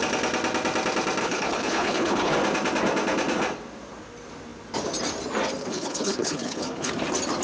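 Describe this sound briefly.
Heavy excavator work on rail track demolition.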